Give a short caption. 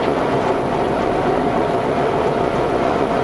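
Tatra 813 Kolos truck's air-cooled V12 diesel running steadily while the truck drives off-road, heard from inside the cab.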